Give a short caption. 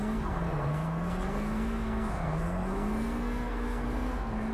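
Drift car's engine, heard from inside the cabin, revving up and down again and again as the car is driven sideways through the corners, with tyre squeal.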